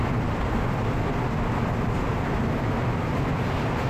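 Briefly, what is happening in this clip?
Heavy rain pouring down in a steady, loud, unbroken rush during a flooding downpour.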